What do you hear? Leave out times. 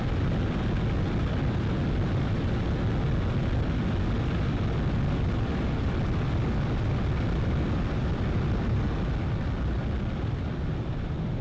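Loud, steady rush of wind through an aircraft's open jump door in flight, blended with the drone of its engines and buffeting on the microphone.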